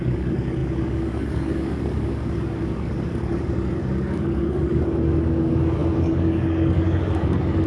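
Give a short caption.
Motorcycle riding along an open road: the engine runs steadily under tyre and wind noise.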